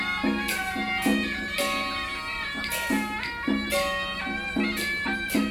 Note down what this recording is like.
Hakka Culture Traditional Ceremony, Binaural recordings, Sony PCM D50 + Soundman OKM II